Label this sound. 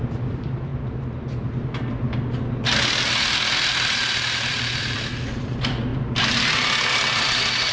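tire air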